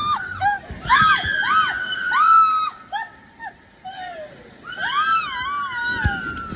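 Riders screaming on a raft water slide: a run of short rising-and-falling shrieks and a couple of longer held cries, with several voices overlapping, over a low rushing noise of the ride; it eases briefly about midway, then the screams start again.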